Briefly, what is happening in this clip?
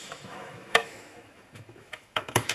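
Light clicks and taps of a small brass lock and metal pieces being handled and set down on a hard plastic tray.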